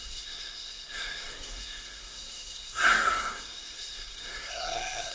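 Heavy breathing and a loud exhale about halfway through, over a low wind rumble on the microphone, then a short tone rising and falling near the end.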